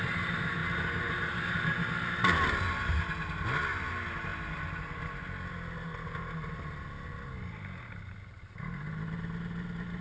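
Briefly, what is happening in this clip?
Snowmobile engine running under way along a trail, its pitch shifting gently.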